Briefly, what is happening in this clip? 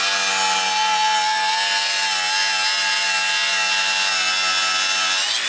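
Angle grinder cutting through the sheet-steel top of a car's strut tower: a steady high motor whine over a harsh grinding hiss.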